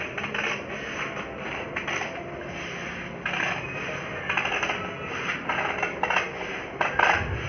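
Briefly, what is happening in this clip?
Scissors cutting through newspaper: a run of crisp snips with paper rustling.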